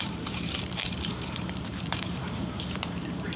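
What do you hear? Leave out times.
Handling noise: scattered crinkles and small clicks as a plastic price tag is worked off a woven stainless-steel watch bracelet and the watch is turned in the hands.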